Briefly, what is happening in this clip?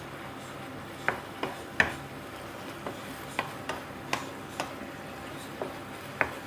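Minced beef sizzling in a frying pan as a wooden spoon stirs it, the spoon knocking and scraping on the pan at irregular moments over a steady hiss.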